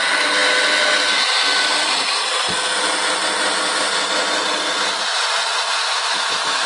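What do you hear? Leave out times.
Old 7.2-volt cordless drill running steadily with a motor whine, spinning a plastic trolling-motor propeller on threaded rod in the water, its batteries nearly worn out.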